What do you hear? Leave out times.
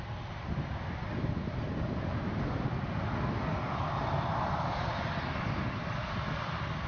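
Boeing 737-700's CFM56-7B turbofan engines running steadily, a constant jet noise with a faint high whine.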